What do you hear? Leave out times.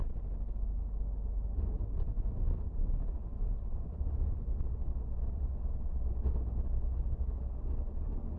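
Loud, steady low rumble of a Mercedes-Benz O500RS 1836 sleeper bus under way, its engine and road noise heard from the front of the cabin.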